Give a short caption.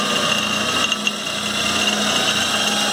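Clausing 5914 metal lathe running noisily under power with its clutch engaged, the variable speed drive's belts and pulleys and the spindle drive turning.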